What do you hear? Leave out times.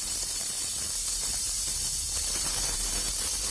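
Household ultrasonic cleaner running with a print head in its water bath: a steady high-pitched whine over a hiss of cavitating water as dried ink is shaken loose from the nozzles.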